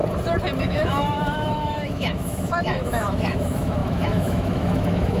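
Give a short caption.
Steady low rumble of wind buffeting the microphone while riding along, with muffled voices underneath.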